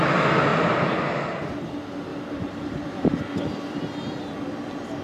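Airbus A320 jet engines running loud as the airliner rolls along the runway, the noise falling away about one and a half seconds in. After that a quieter steady hum remains, with a single knock about three seconds in.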